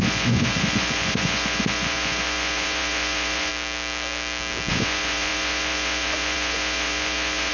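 Steady low electrical hum in a quiet room, with a few soft thumps and muffled movement sounds in the first two seconds and one more soft thump about five seconds in.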